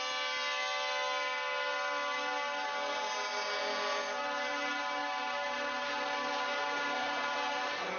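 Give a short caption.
Truck air horn held in one long, loud multi-tone chord.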